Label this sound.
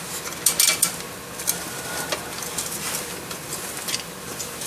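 ratchet wrench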